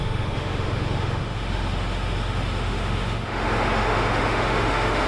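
Large John Deere articulated four-wheel-drive tractor's diesel engine running steadily at low speed as it is parked. About three and a half seconds in, the engine note turns brighter and a little louder.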